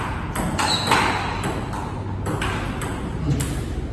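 Table tennis rally: the ball clicks sharply off the bats and the table as topspin drives are blocked with a Donic Alligator Anti 1.0 mm anti-spin rubber. There is a brief high squeak about a second in.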